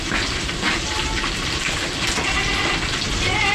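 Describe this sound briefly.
Oil sizzling steadily as food fries in a pan over a wood-fired clay stove. A few sharp knocks break through.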